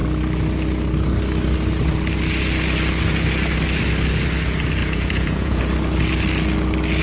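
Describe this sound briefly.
DR Power lawn and leaf vacuum's engine running steadily while its intake hose sucks up alpaca manure pellets, with a rush of air that swells and fades as the nozzle moves over the ground and small ticks of pellets.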